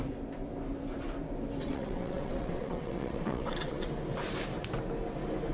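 Steady rumble of a running vehicle, with a few short hisses over it.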